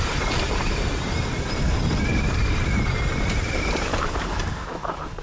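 Wind buffeting the camera microphone and a mountain bike rolling fast down a rocky dirt trail, with tyre noise and sharp rattling knocks from the bike over rocks. A wavering high-pitched squeal runs through the middle, and the noise eases off near the end as the bike slows.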